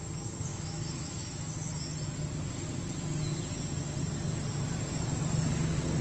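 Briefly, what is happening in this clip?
Forest ambience.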